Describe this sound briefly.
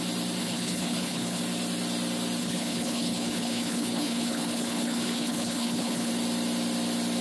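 Cotton candy machine running, its motor and spinning head spinning out sugar floss with a loud, steady hum of several tones.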